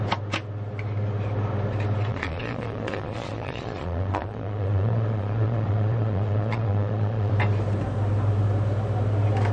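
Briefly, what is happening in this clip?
A steady low hum, with a cardboard watch box being handled and opened over it: a few sharp taps and clicks and a light rustle of card and paper.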